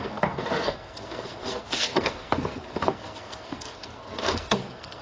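Irregular clunks, knocks and rattles as a coil-spring strut assembly is handled and worked into place in a car's wheel well.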